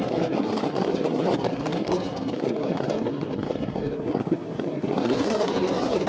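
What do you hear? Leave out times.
Wind buffeting the microphone.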